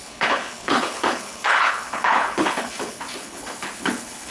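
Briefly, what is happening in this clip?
Handling noise from a plastic shipping tote: a run of short knocks, crinkles and rustles from packing paper and hard plastic as a small plastic snake container is dug out and lifted.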